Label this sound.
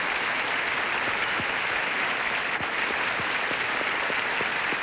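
audience applause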